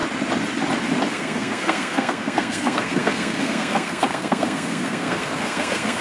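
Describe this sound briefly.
Passenger train rolling through a junction: steel wheels clattering continuously over the points and rail joints, with a faint high wheel squeal on the curves.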